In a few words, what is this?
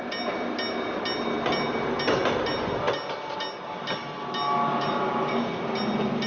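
level crossing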